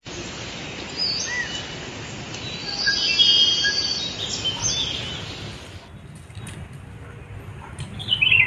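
Birds chirping and calling over a steady outdoor hiss. About two-thirds in, the background changes, and a bird gives a quick run of falling chirps, followed by a few sharp clicks near the end.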